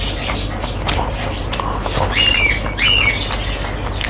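A dog whining in short, high-pitched whines: one at the start, then two more a little after two and three seconds in. Small clicks and rustles of fingers mixing rice on a plate run underneath.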